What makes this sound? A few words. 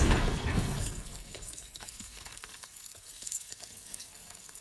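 car crash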